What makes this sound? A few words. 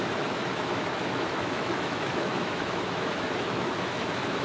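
stream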